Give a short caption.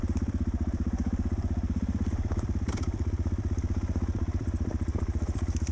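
Enduro motorcycle engine running at a steady low speed, its exhaust pulsing evenly at one unchanging pitch, with a few faint clicks over it.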